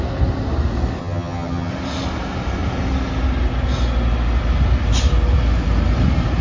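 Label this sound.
excavator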